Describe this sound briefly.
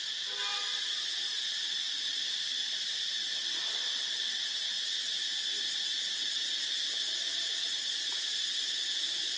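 A dense chorus of insects droning steadily at a high pitch.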